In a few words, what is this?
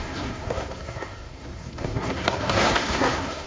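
palm fronds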